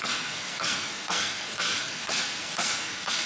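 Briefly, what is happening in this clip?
Hammer driving nails into wooden boards.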